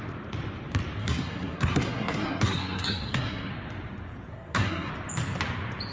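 Basketball bouncing on a hardwood gym floor in irregular dribbles and catches, with sneakers squeaking briefly now and then as players cut and stop.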